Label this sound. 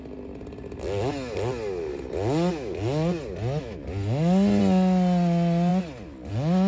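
chainsaw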